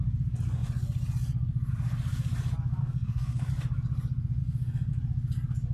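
A steady low machine hum with a fast, even pulse, the loudest sound throughout. Over it come bursts of rustling and scraping as needle and thread are worked and pulled through a braided rope sandal sole.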